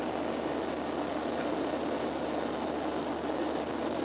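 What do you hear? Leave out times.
Steady drone of a Boeing 737-700's CFM56 jet engines and rushing air, heard inside the cabin at a window seat over the wing as the airliner climbs out after takeoff.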